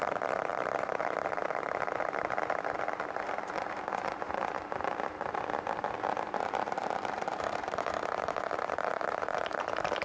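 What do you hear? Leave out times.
Rapid tapping of fingertips and nails on a round white disc close to the microphone: a fast, continuous flurry of taps that swells and eases.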